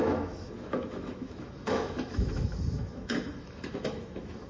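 A few sharp clicks and knocks as a plastic side marker lamp is pressed into a truck's front fender and its screw is turned with a screwdriver, the sharpest click about two seconds in.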